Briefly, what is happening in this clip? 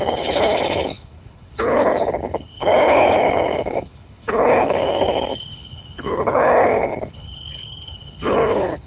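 Red junglefowl (wild chickens) calling.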